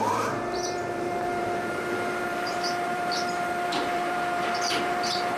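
Sawmill machinery running steadily: a motor hum with a held whine, plus a few faint, short high chirps and light ticks.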